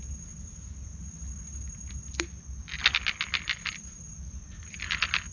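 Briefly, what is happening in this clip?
A steady high-pitched insect drone from the riverside vegetation.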